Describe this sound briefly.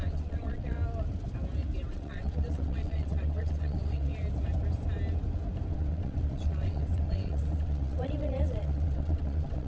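Road noise inside a moving car's cabin: a steady low rumble, with faint voices now and then.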